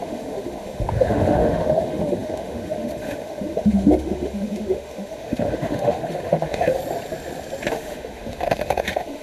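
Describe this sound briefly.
Muffled underwater sound of a scuba diver breathing through a regulator, with bursts of exhaled bubbles.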